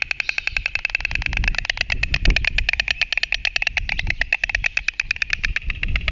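White storks clattering their bills: a long, fast run of sharp wooden clapping at about a dozen claps a second, stopping just before the end.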